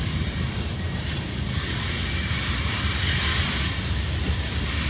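Long CSX freight train's cars rolling along the rails below: a steady low rumble with a hiss over it.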